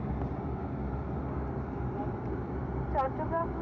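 Turboprop airliner's engines and propeller running on the ground, a steady low drone heard from inside the cabin. A cabin announcement voice comes back in about three seconds in.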